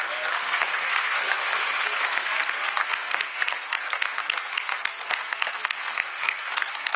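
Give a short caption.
A large audience applauding heavily, with a couple of brief calls rising above the clapping.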